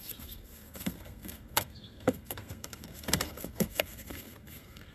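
A run of light, irregular clicks and taps, about a dozen between one and four seconds in, the sharpest a little over two seconds and about three and a half seconds in.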